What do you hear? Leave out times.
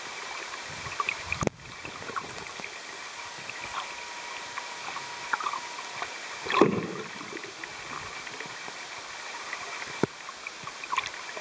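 Underwater sound in open sea.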